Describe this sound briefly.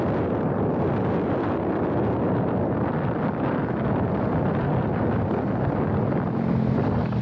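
Wind rushing over the microphone of a moving motorbike, steady and loud, with the engine and surrounding city traffic underneath.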